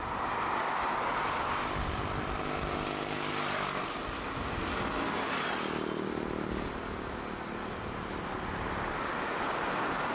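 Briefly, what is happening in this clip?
Heavy diesel trucks passing on a road, engines running.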